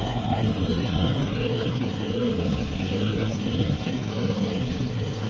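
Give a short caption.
Dennis Trident double-decker bus heard from inside as it drives, engine and drivetrain running steadily with faint whining tones from its noisy rear axle.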